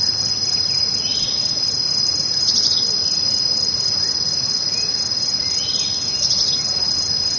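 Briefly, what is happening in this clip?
Crickets or other insects trilling steadily at a high pitch.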